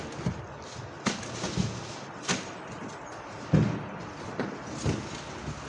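Rummaging by hand through packaged food inside a plastic wheelie bin: rustling, with five sharp knocks spaced a little over a second apart, the loudest about three and a half seconds in.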